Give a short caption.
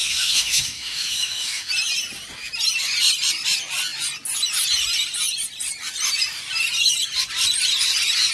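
Sulphur-crested cockatoos screeching almost without a break, harsh and loud.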